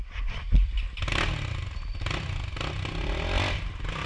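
Dirt bike engine running, then revved up and down several times from about a second in, over a low rumble.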